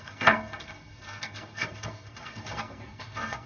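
Small metallic clicks and scrapes as a wideband oxygen sensor is turned by hand into its threaded exhaust bung, with one sharper click just under half a second in.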